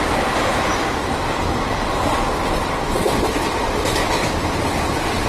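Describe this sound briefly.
Passenger train running at speed, heard from on board: a steady rumble of wheels on the track with occasional sharp clicks from rail joints.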